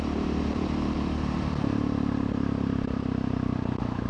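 Husqvarna 701 supermoto's single-cylinder engine running under way, recorded on the bike with wind noise. The engine note steps up to a higher pitch about two seconds in.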